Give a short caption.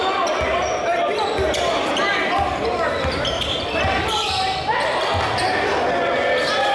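Crowd noise at a live basketball game: many spectators talking and calling out at once, with a basketball dribbling and bouncing on the hardwood court, echoing in a large gymnasium.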